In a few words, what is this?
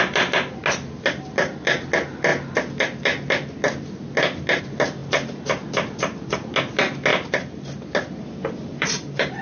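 kitchen knife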